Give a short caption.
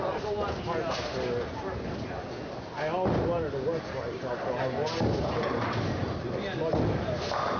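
Bowling alley noise: people talking among themselves, with sharp clatters of bowling pins and balls from the lanes cutting in now and then.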